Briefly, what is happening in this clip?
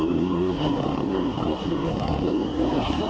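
Enduro dirt bike engine running loud under hard riding, its pitch rising and falling again and again as the throttle is opened and closed over rough trail.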